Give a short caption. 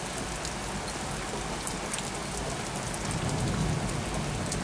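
Steady rain from a thunderstorm, with rolling thunder.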